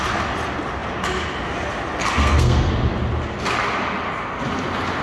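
Ice hockey play on a rink: skates scraping the ice in short hissing bursts and sticks clattering off a faceoff, with a heavy thump about two seconds in.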